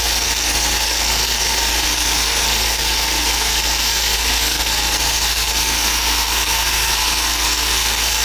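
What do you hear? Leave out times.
High-pressure sewer jetter running steadily.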